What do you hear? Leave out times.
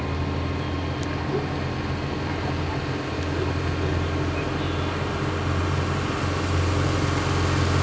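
2008 BMW R1200GS air/oil-cooled boxer-twin engine running at a low, steady pace as the motorcycle approaches, growing steadily louder.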